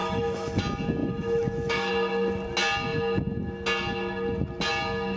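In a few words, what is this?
church bell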